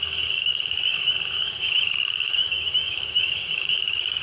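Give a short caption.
A dense chorus of many frogs calling at once: a continuous high-pitched din of overlapping calls.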